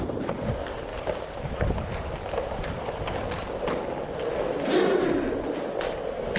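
Inline hockey skate wheels rolling and scraping on plastic sport-court tiles, heard close from a helmet-mounted camera, with scattered sharp clacks of sticks and puck several times.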